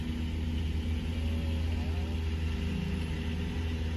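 Vehicle engine running at low speed in slow traffic, a steady low drone heard from inside the cab.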